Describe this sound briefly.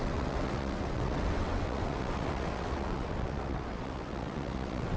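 Ocean surf washing in along the shoreline, a steady rush that swells and eases as waves come in, with wind buffeting the microphone.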